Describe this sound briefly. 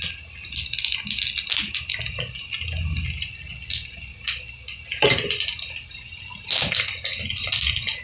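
Chicken nuggets frying in shallow oil in a pan, the oil crackling and spitting in dense irregular pops, with a few knocks of a metal utensil against the pan as they are turned.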